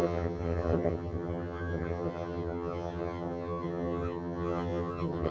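Gulls calling: a string of short, wavering cries through the middle, over a steady low wash of wind and water.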